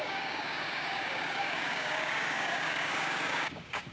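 Night street ambience: a steady wash of traffic noise with faint, indistinct voices mixed in. It cuts off abruptly near the end to a much quieter room tone.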